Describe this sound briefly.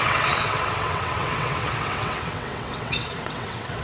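Small steam tank locomotive moving slowly with a rake of wagons, a steady hiss and rumble.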